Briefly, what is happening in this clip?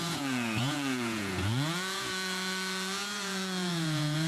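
Two-stroke chainsaw cutting into the base of a standing tree to fell it, the engine running steadily under load in the cut.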